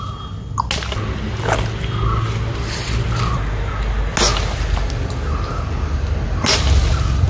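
Machete blade chopping into a skinned goat carcass: three sharp chops a few seconds apart, with a softer stroke just after the first, as the carcass is cut into pieces.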